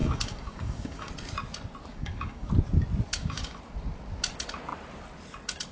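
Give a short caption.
Keeshond dogs and a puppy at play: scattered sharp clicks and ticks with a few low muffled thumps.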